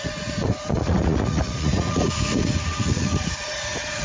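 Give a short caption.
Spray rig for a cold fluid-applied, chopped-fiberglass roof coating running with a steady whine while coating is sprayed, over uneven low rumbling.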